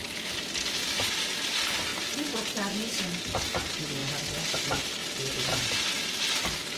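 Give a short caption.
Spaghetti aglio olio sizzling in a frying pan while metal tongs toss it. There are frequent short clicks and scrapes of the tongs against the pan over a steady frying hiss.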